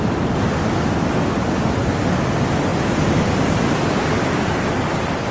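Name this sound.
ocean waves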